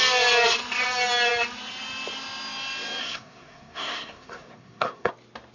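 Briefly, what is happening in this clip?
Handheld rotary tool running at high speed and grinding into wood, its whine dipping in pitch as the bit bites, enlarging a hole in the sign base so a part will fit.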